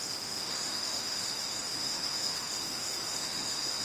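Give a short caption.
Chorus of night insects calling.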